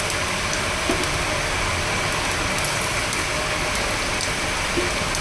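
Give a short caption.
Egg-and-flour batter cooking on a ghee-greased tawa over a gas burner: a steady sizzle and hiss, with a few faint clicks.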